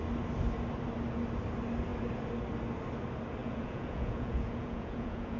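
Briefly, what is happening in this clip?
A 700 series Shinkansen train pulling slowly out of the platform: a low, continuous rumble with a steady hum, easing off slightly as it draws away.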